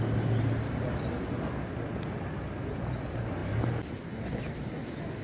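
Fast-flowing muddy floodwater rushing past, a steady heavy noise, with a change in the sound about three and a half seconds in.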